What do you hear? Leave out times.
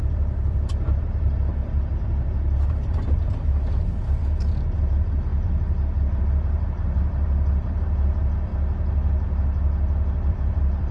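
Semi-truck's diesel engine running, heard from inside the cab as a steady low rumble.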